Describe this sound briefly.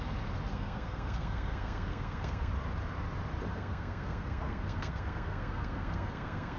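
Road traffic.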